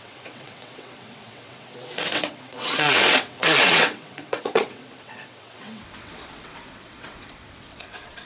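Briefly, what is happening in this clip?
Wooden pieces scraping and sliding against an MDF board and a wooden workbench as a homemade saw jig is moved into place.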